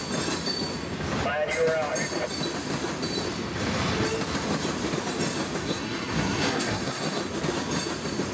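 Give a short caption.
Freight train of hopper cars rolling past, a steady rumble and clatter of wheels on rail.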